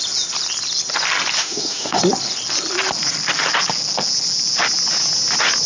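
Footsteps scuffing and shifting on a dirt ground, with a sharp knock about two seconds in and a few lighter clicks after it, over a steady high buzz of insects.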